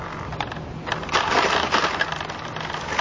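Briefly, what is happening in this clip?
New Bright RC rock crawler's electric drive motor whirring in stop-and-go bursts as the truck climbs over stones, with its tires crunching on rock, dirt and dry leaves.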